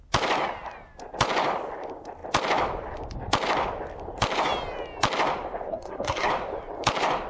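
9mm semi-automatic pistol firing Federal Syntech polymer-jacketed range ammunition: eight shots at about one a second, each followed by a short fading echo.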